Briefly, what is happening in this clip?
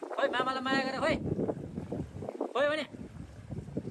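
A high voice calls out several times in drawn-out, wavering cries.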